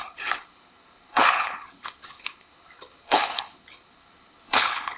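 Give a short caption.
Husqvarna 26-inch multi-purpose axe chopping a felling notch into a standing tree trunk.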